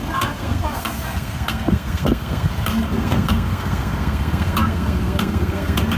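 Metal ladle stirring sweet potato balls in a steel wok of hot oil, clinking against the wok about every half second over the sizzle of deep-frying.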